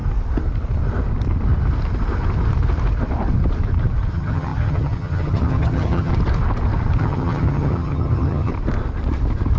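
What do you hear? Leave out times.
Mountain bike riding down a dirt trail: steady wind buffeting the camera's microphone, with tyre noise and scattered clicks and rattles from the bike over rough ground.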